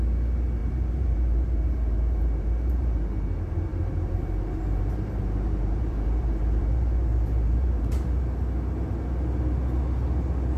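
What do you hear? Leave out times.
Interior sound of a LiAZ-6213.65 articulated city bus under way: a steady low engine and road rumble.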